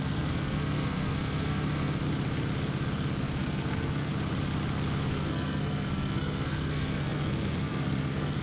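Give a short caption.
Stearman biplane's radial engine and propeller running steadily in level flight, one unbroken loud drone.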